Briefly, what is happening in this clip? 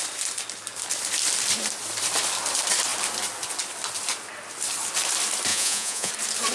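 Rough collie puppies scuffling and wrestling on a newspaper-lined floor: irregular crinkling and rustling of paper under their paws, with soft low puppy grunts mixed in.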